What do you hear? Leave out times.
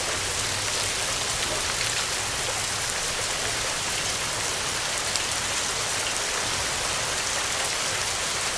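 Steady rain falling: a dense, even hiss with many small drop ticks scattered through it.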